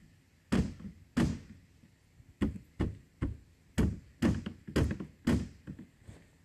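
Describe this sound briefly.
Dull knocks and thunks on wood while a window is being fitted into a wooden chicken coop wall.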